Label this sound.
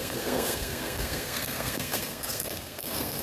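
handling noise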